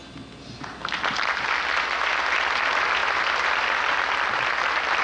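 A big band's last held chord dies away, and about a second in, an audience breaks into applause that keeps going.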